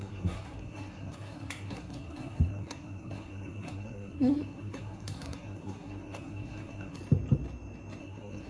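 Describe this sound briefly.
Close chewing and crunching of crispy deep-fried pork intestine (chicharon bulaklak), with scattered sharp crunches.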